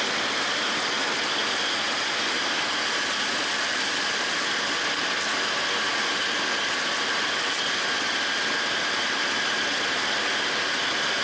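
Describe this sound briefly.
John Deere 5320 tractor and John Deere 270 disc mower running steadily while mowing grass: the tractor's engine under load together with the whir of the mower's spinning cutter discs and gear drive, with a steady whine riding on top.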